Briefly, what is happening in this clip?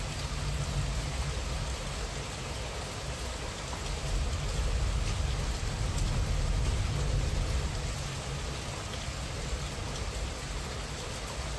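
Moderate rain falling steadily, heard as an even hiss.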